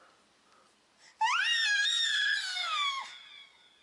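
An 11-month-old baby's high-pitched squeal, rising at the start, held for about two seconds and falling away, with a faint echo from a delay effect trailing off after it.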